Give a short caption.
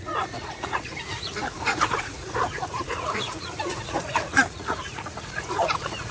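Mixed poultry flock, mostly chickens clucking with scattered short calls.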